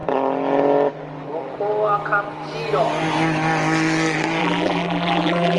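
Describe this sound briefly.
Suzuki Cappuccino race car engine at full throttle on track.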